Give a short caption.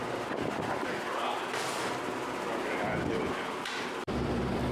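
Scattered clicks and knocks of a hand driver and plastic fan shroud as the 10 mm fan bolts come out of a radiator.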